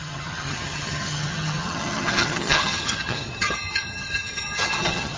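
Tow truck's diesel engine running, then revving up as the truck pulls away. It is followed by knocks and, about three and a half seconds in, a high metallic squeal lasting about a second.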